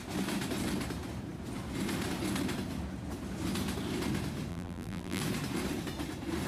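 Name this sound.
freight train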